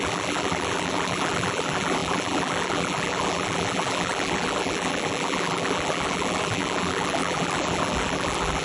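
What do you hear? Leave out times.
Steady rush of flowing water in a shallow, rocky creek, with the swish of legs wading through it.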